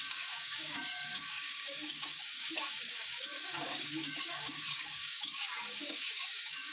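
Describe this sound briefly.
Carrots, green beans and capsicum sizzling in ghee in a metal kadai, a steady hiss, with a spatula stirring and clicking against the pan at irregular moments.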